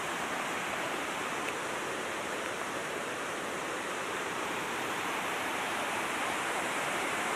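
Steady, even rush of water pouring over a small dam's spillway.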